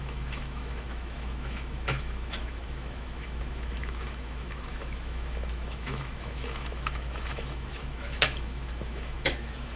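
A toddler handling and eating fried food on a plastic high-chair tray: scattered small clicks and taps with some chewing, two sharper clicks near the end, over a steady low hum.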